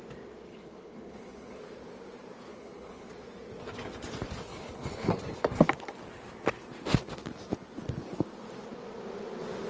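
A swarm of honeybees buzzing in a steady hum that grows louder in the last few seconds. In the middle there is a cluster of sharp knocks and clicks.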